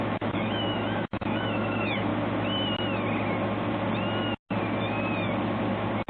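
A kitten mewing: a string of about half a dozen thin, high mews, each sliding up and then down in pitch.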